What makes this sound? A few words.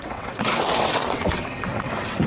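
car tyre crushing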